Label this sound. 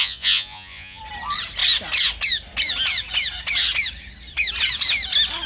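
parakeet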